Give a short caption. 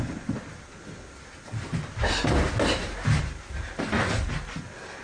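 Boxing gloves thudding on gloves, arms and headgear during close sparring, mixed with shuffling footsteps. The thuds come in flurries.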